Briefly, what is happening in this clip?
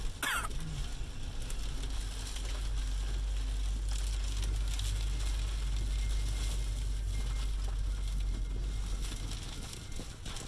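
Cabin noise of a car driving slowly through a rainstorm: a steady low rumble of engine and tyres under the hiss of rain on the glass.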